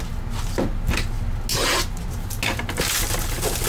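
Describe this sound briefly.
A sealed box of Panini Court Kings trading cards being torn open.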